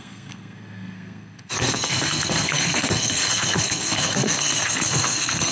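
Night insect chorus, a steady high-pitched chirring of crickets that comes in suddenly about two seconds in, with scattered light clicks of footsteps on a dirt forest trail.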